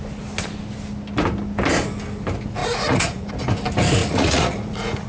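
Wall oven door being lifted off its hinges: a series of metallic clicks and clunks from the hinge arms and door, the loudest about two seconds in, and a longer scrape about four seconds in. A steady low hum runs underneath.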